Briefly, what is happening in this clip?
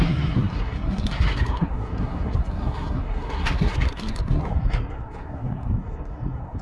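Wind buffeting the microphone in a steady low rumble, with scattered clicks and rustles of the jump rope and its metal hardware being handled.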